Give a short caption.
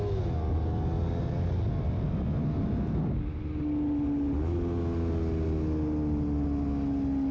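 Yamaha sport bike engine revving hard on a track lap. Its pitch climbs under acceleration and drops suddenly at gear changes, several times. It sinks in long falls where the bike slows for corners.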